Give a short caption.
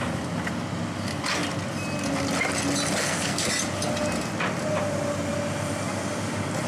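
Tracked hydraulic excavator demolishing a building: wood and masonry crack, splinter and crash down as the bucket tears at the roof and walls.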